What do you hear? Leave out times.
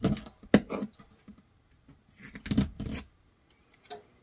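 Blue painter's tape being pulled from the roll, cut or torn, and pressed and rubbed down by hand onto a pistol-and-light holster mold as blocking. It comes as irregular short rips, scratches and taps.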